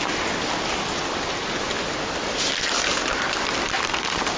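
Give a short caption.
Hard rain falling, a faint even hiss.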